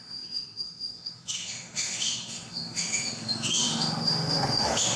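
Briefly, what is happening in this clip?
Insects chirping in a steady, high, pulsing trill.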